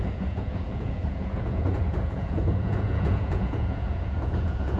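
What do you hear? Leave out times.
Electric commuter train running along the track, heard inside the driver's cab.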